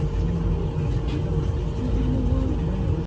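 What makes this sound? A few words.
monorail train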